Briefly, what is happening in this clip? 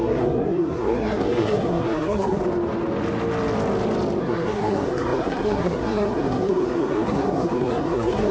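NASCAR México Series stock cars' V8 engines passing close by in a pack, one after another, each engine note falling in pitch as it goes past. The field is running at pace speed behind the pace car in the laps before the green flag.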